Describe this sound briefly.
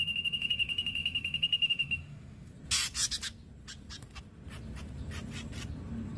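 Ashy drongo singing loudly.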